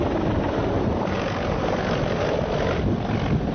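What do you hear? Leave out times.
CH-53 heavy-lift helicopter hovering low overhead, its rotor and turbine noise steady, with rotor downwash buffeting the microphone.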